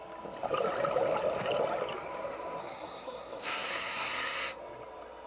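Scuba regulator breathing heard underwater through the camera housing: a gurgling rush of exhaled bubbles about half a second in, lasting about a second and a half, then a short hiss of an inhalation through the regulator about three and a half seconds in.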